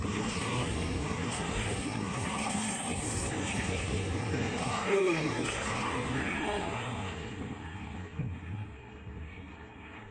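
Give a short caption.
COASTER bi-level commuter train passing close by.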